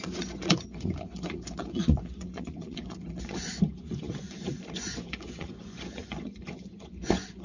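Irregular clicks, knocks and rustling of a clear plastic suction hose and its fittings being handled in a boat's engine compartment, with a few short hisses, over a steady low hum.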